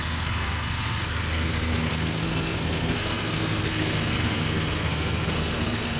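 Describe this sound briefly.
Scag Cheetah zero-turn commercial mower running steadily while cutting tall thick grass.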